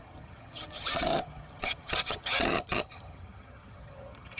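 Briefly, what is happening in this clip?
Cordless drill boring into a pallet-wood board.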